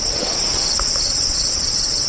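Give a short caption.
Steady high-pitched trilling of an evening insect chorus.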